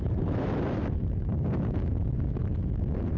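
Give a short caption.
Freefall wind blasting over a skydiver's head-mounted camera microphone: a loud, unbroken rush and rumble.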